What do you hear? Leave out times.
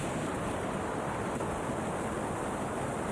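Helicopter in flight: a steady rushing of rotor and engine noise mixed with wind on the microphone.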